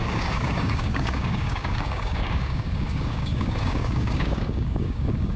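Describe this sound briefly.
Steady wind noise buffeting the GoPro's microphone, with mountain-bike tyres rolling over loose dirt and gravel on a fast downhill descent.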